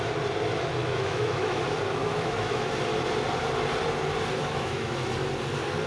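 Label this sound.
race cars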